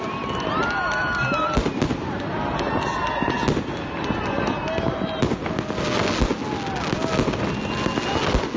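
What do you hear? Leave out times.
Aerial fireworks display.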